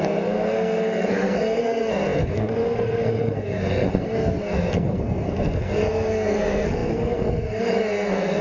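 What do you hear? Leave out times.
DJI F450 quadcopter's motors and propellers whining steadily, the pitch rising and falling as the throttle changes.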